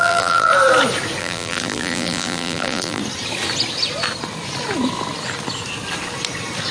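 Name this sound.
rooster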